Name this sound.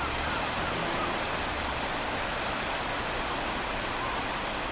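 background noise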